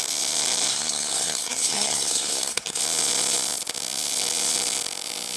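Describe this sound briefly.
YesWelder DP200 MIG welder running a continuous weld bead on 1/8-inch steel, powered from a 110-volt outlet in standard (non-pulse) mode.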